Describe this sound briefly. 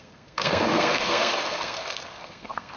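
Water splashing and sloshing as a yellow Labrador retriever goes into and swims through a pond.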